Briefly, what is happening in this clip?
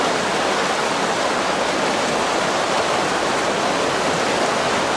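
Shallow river water rushing over a stony riffle: a steady, unbroken rush.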